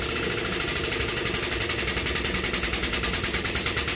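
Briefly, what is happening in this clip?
A compressed-air tool running hard with a loud air hiss.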